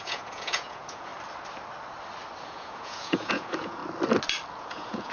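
A key going into a motorcycle's ignition gives a couple of light clicks near the start. A cluster of knocks and rustles follows about three to four and a half seconds in as the camera is handled. A steady hiss runs underneath, and the engine is not running.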